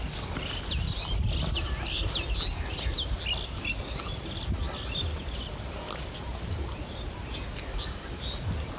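Small birds chirping in many short, quick calls, mostly in the first half, over faint outdoor background noise, with a couple of low thumps about a second in.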